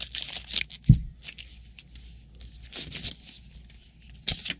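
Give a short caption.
Collegiate Collection trading cards being handled.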